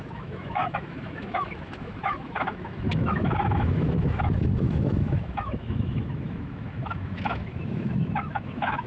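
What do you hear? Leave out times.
Poultry calling repeatedly in the background in short calls.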